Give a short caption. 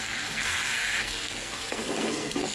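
Cabbage curry sizzling as it fries in a non-stick kadai, while a steel spatula stirs it, with a few sharp knocks and scrapes against the pan.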